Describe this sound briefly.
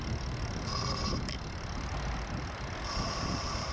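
Wind buffeting the microphone of a camera on a moving bicycle, a dense fluttering rush.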